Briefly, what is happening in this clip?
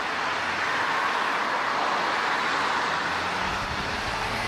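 Jet airliner engines making a steady, loud roar.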